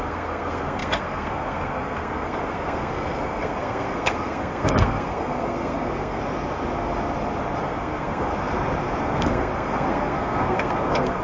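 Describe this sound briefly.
Steady road and engine noise of a car driving, heard from inside the cabin.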